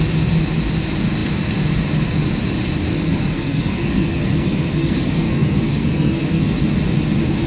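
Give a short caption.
Steady cabin rumble of a British Airways Airbus A318 with CFM56-5 jet engines, heard inside the cabin as the jet taxis.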